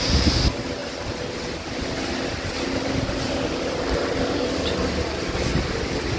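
Steady background room noise with a faint low hum, and a thin hiss that stops about half a second in.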